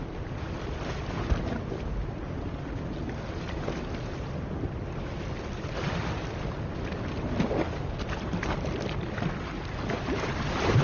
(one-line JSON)
{"title": "頭城鎮大里里, Yilan County - Sound of the waves", "date": "2014-07-21 17:03:00", "description": "Sound of the waves\nZoom H6 MS mic", "latitude": "24.95", "longitude": "121.91", "altitude": "5", "timezone": "Asia/Taipei"}